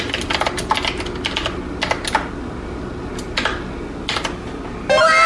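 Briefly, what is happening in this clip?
Qwerkywriter S typewriter-style mechanical keyboard being typed on.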